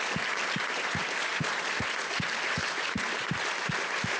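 Audience applauding steadily at the end of a talk, many hands clapping at once.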